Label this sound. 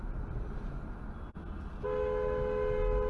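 car horn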